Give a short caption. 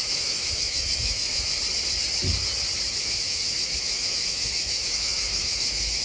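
Cicadas droning in a dense, steady, high-pitched chorus.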